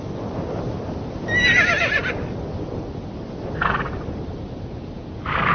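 Przewalski's horse whinnying: a quavering whinny about one and a half seconds in, a short call a couple of seconds later, and a longer, rougher call near the end, over a steady low background rush.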